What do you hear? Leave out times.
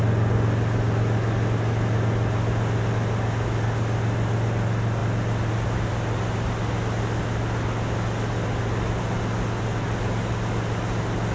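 Motorboat running steadily at cruising speed: a constant low engine drone over the rush of water and air.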